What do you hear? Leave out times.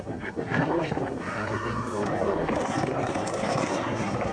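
Wind and water rushing past on a moving pontoon boat.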